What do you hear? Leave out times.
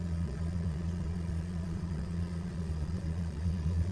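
Embraer ERJ-145's rear-mounted Rolls-Royce AE 3007 turbofans heard from inside the cabin, running with a steady hum during the taxi onto the runway.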